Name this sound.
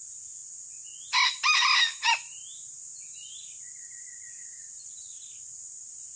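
rooster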